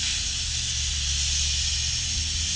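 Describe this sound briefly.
Plural-component spray gun hissing as it sprays Sauereisen No. 210X SewerGard epoxy lining onto a manhole wall.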